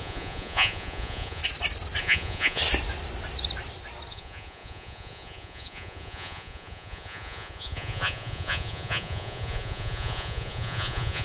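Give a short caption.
Eastern gray squirrel crying.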